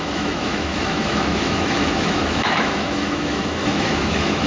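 Small drum coffee roaster running: beans tumbling in the rotating drum over a steady motor hum, with one sharp click a little past the middle. The beans are medium brown and glossy, at the start of the development stage just before first crack.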